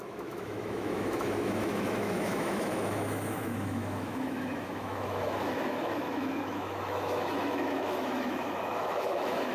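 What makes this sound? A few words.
diesel train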